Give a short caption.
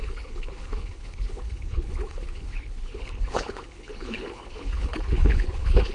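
Wind rumbling on the microphone, with irregular splashes and rustles as a hooked sharptooth catfish thrashes at the surface close to the bank.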